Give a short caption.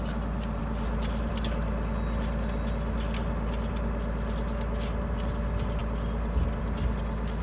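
A tractor engine running steadily as it pulls a Sfoggia Itala vegetable transplanter in work, with frequent irregular metallic clicks and rattles from the transplanter's chain-driven planting units.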